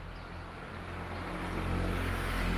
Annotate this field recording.
Birds singing, Traffic Sound, Road corner, Standing under a tree, Hot weather, Sony PCM D50+ Soundman OKM II